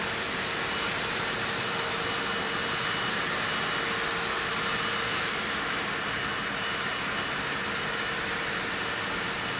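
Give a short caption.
Steady industrial machinery noise on a copper tube factory floor: an even hiss with a faint high whine and a low hum.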